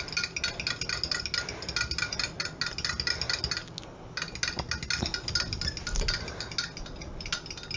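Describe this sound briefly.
Eggs and milk being beaten with a metal utensil in a tall drinking glass: rapid clinking of metal against glass.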